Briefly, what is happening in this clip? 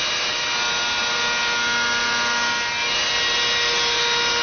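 Table-mounted router spinning a bearing-guided bead bit, cutting a decorative bead along the bottom edge of a wooden skirt board as it is fed along the fence. A steady motor whine runs under an even cutting hiss.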